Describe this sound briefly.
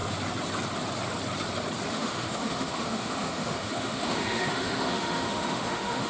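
Water pouring and splashing steadily into the basin of a garden fountain built from an old truck, a constant hiss.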